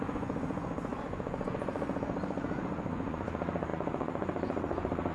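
Antonov An-70's four Progress D-27 propfan engines with contra-rotating propellers running at taxi power, a steady drone with a fast, even throbbing beat that grows slightly louder as the aircraft turns toward the microphone.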